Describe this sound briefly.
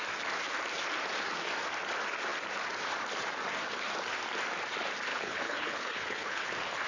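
Audience applauding.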